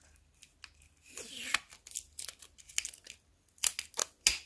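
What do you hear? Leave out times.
Plastic packaging being handled: the seal strip is torn off a pear-shaped plastic cream jar, and the jar is twisted open, giving sharp plastic clicks and scratchy tearing.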